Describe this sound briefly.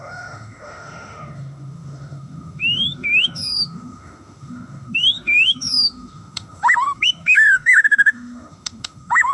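White-rumped shama (murai batu) singing loud, clear, high-pitched whistled phrases.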